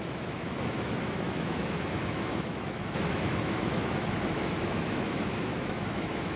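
Gas flames burning with a steady, even rushing hiss.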